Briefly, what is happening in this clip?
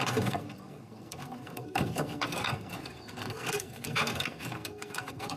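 Old truck wiring loom being cut and pulled out by hand: irregular sharp snips and clicks with scraping rustles of wires and plastic connectors dragging against each other.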